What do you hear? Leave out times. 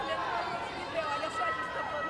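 Arena crowd: many overlapping spectators' voices chattering and calling out over a steady hum of murmur.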